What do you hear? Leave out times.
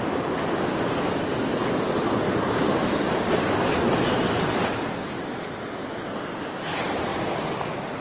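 Ocean surf breaking and washing up the sand in a steady roar.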